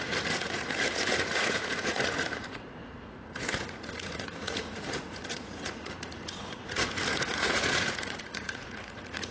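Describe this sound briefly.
Plastic snack packets crinkling and crackling as they are handled and emptied, with crunchy fried snack sticks falling onto a steel plate. The crackling comes in long stretches, broken by a few quieter pauses.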